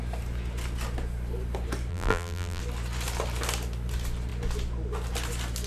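Cardboard trading-card box being opened and its cellophane-wrapped packs slid out, making crinkling and scattered light clicks over a steady low electrical hum.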